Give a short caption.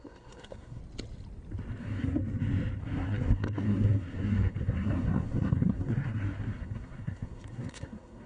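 Water splashing and sloshing around a small inflatable boat as a hooked fish is reeled to it, with rumbling knocks of handling on the rod and boat.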